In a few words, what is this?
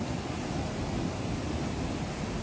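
stream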